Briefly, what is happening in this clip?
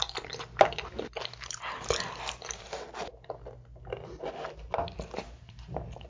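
Close-miked chewing with many quick, wet mouth clicks and smacks.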